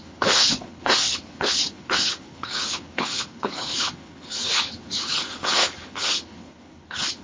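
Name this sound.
paintbrush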